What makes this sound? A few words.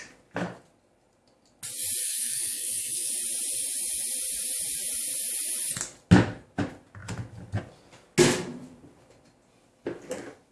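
butane can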